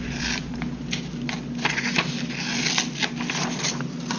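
Sheet of paper rustling and crinkling in the hands, with painter's tape pulling away as the paper template is peeled off a plastic hydrofoil plate. Short crackles come in clusters, busiest in the middle.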